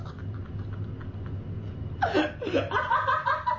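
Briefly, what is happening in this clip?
Several young men laughing hard in bursts.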